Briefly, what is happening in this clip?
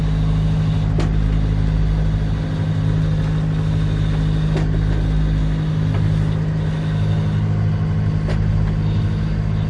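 Motor-sailer's inboard engine running at a steady speed, a constant low drone, heard from inside the wheelhouse.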